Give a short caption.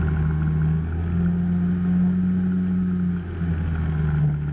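Onboard sound of an FPV model plane's electric motor and propeller.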